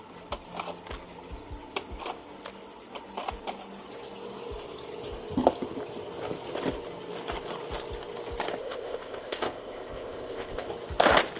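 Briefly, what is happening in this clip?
Scattered light clicks and plastic rustling as fishing lures and their plastic packaging are handled.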